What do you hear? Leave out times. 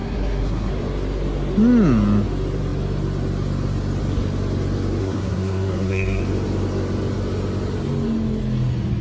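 Class 444 Desiro electric multiple unit standing at the platform with its onboard equipment humming steadily in several steady tones as the train is being switched off.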